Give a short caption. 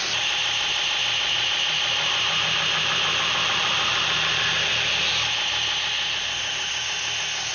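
Belt grinder running while the bevel of a coil-spring steel knife blade is ground on the abrasive belt, a steady grinding hiss.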